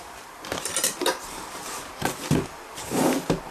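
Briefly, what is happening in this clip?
Cardboard motherboard box being handled and opened: scattered taps, knocks and rustling of the packaging.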